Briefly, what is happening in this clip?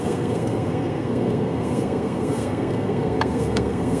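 Steady low rumble of a Mercedes-Benz E-Class creeping slowly under its automatic Parking Pilot, heard from inside the cabin.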